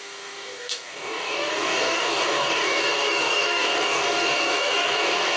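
A sharp click, then a 12 V inverter powering a mains fridge starts up: a whine rises in pitch and settles into a steady electrical hum and whir.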